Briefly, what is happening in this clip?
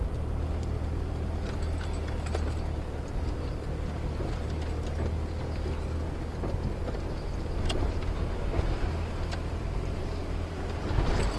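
Car engine running at a low, steady drone while driving over a rough unpaved track.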